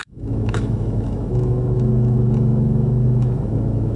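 Car cabin drone while driving: a steady low engine and road hum, a little louder from about one and a half seconds in, after a brief dropout near the start.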